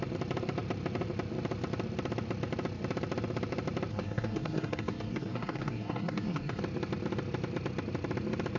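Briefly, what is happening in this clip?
Drag-race motorcycle engines running loudly and steadily.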